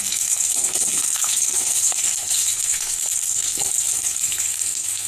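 Small onions (shallots) sizzling as they drop into hot groundnut oil in a stainless-steel kadai: a steady high hiss full of fine crackles, with a few light knocks.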